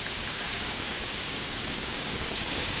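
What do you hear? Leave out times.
Heavy rain in a wind storm: a steady rushing hiss of rain and wind.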